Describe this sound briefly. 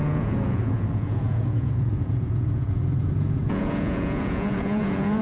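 Snowmobile engine running under way, a steady engine note.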